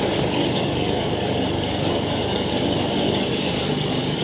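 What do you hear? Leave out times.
Steady, dense hubbub of a large outdoor crowd, with no single voice standing out.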